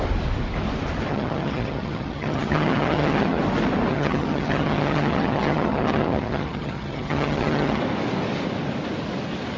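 Naval gunfire and shell explosions: a continuous low rumble broken by a string of heavy booms.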